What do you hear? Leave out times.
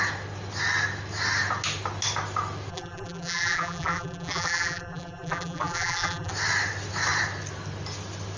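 A spoon stirring chunky chicken marinade in a glass bowl, scraping and clinking against the glass with a few sharp taps. A repeated call sounds in runs of about three, over a steady low hum.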